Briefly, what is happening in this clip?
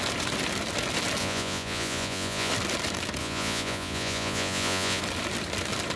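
Hail beating on a car, heard from inside: a dense, steady clatter of countless small impacts mixed with rain.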